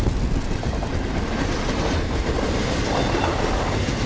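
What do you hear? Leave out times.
Freight cars rolling past close by: steel wheels clacking over the rail joints over a steady heavy rumble.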